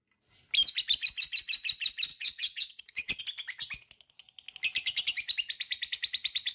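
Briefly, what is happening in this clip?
Peach-faced lovebird in a blue colour mutation giving its long 'ngekek' chatter.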